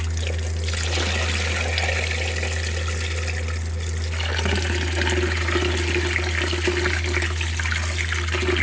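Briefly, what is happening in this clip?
Tap water pouring steadily into a plastic basin of rice in a sink while a hand swishes and rubs the grains to wash them, with a steady low hum underneath.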